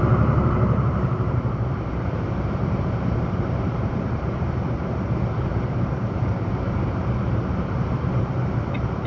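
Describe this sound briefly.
Truck being driven at road speed: steady engine drone and tyre and road noise.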